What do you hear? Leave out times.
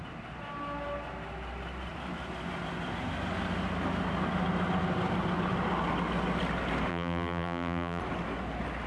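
Class 42 'Warship' diesel-hydraulic locomotive's twin Maybach V12 diesel engines working as it pulls past.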